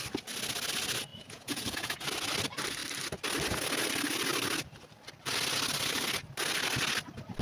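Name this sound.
leather scraping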